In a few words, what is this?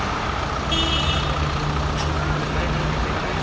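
road traffic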